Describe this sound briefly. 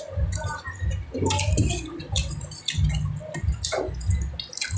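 Close-up eating sounds: irregular wet clicks and smacks of chewing, and of fingers mixing rice and squid adobo on a plate.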